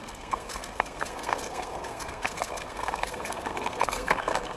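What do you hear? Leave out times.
Electric scooter riding.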